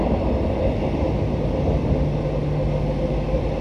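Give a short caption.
Queensland Rail electric multiple unit (EMU) under way, heard from inside the passenger car.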